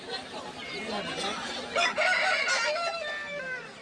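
A rooster crowing once, starting about two seconds in and lasting about a second, over crowd chatter.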